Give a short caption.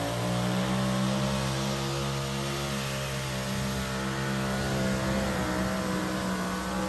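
Modified pulling tractor's engine at full throttle dragging a weight-transfer sled.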